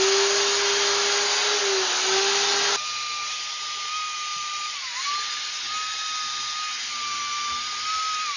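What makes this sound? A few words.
power drill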